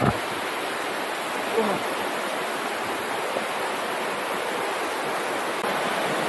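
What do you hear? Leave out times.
Steady rush of flowing stream water.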